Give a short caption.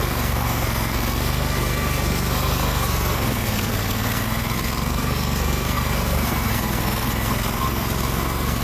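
Kohler CH730S 25 hp V-twin engine of a garden tractor running steadily under load while driving a front-mounted Simplicity snowblower through deep snow. A thin high whine comes and goes over it.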